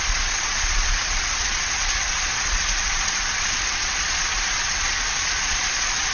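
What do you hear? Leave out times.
Steady rain falling in a weak thunderstorm, an even hiss.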